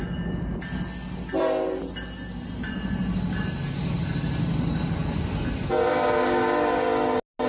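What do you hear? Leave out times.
Norfolk Southern diesel locomotive's air horn blowing as the train passes.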